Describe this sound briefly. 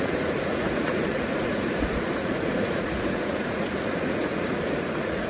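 Steady rain falling: an even hiss with faint scattered drop ticks, growing slightly fainter.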